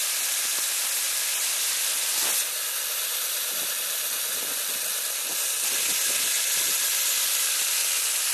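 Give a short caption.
Homemade model steam turbine running on steam from a model boiler, giving a steady high-pitched steam hiss with a faint thin whine through it as it drives a belt-coupled computer-fan generator under load.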